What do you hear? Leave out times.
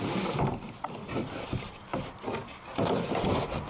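Plywood boat frames scraping and knocking against each other as notched pieces are slid down into each other's slots, in irregular wooden clunks and longer rubbing scrapes.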